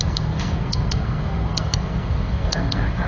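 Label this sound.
printer button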